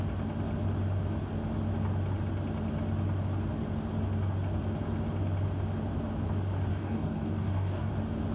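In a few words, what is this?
washer-dryer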